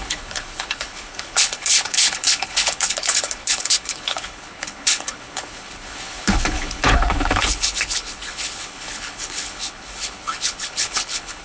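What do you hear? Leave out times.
A person moving about at close range.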